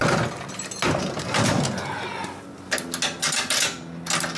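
Plastic clicks and metal rattles as a trailer's wiring plug is pushed into a pickup truck's socket and the trailer hitch and safety chains are handled. The sharpest knocks come in the first two seconds. Quick clusters of clicks follow from about three seconds in, when a steady low hum also starts.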